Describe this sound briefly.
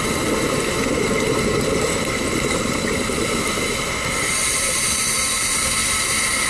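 Scuba regulator breathing heard underwater.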